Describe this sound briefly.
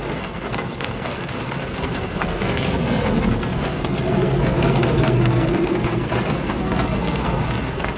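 Rain pattering steadily on the roof and windows of a car, heard from inside the cabin.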